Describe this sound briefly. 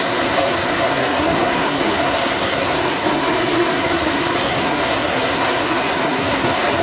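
Concrete boom pump truck's diesel engine running steadily, with a steady whine over the engine noise.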